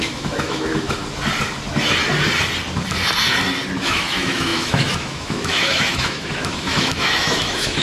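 Milking machine running in a milking parlour, a steady mechanical clatter, with several bursts of hissing air as teat-cup clusters are put onto cows' udders under vacuum.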